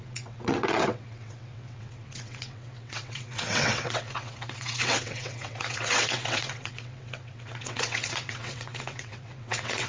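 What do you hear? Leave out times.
Foil wrapper of a Pokémon booster pack being torn open and crinkled in a string of short ripping and rustling bursts.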